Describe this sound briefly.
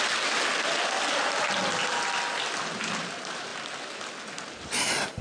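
Studio audience applauding.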